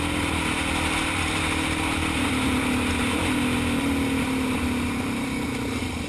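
Dual-sport motorcycle engine running at a steady cruising speed on a dirt trail, heard from on the bike with wind rushing past, easing off near the end as the rider slows.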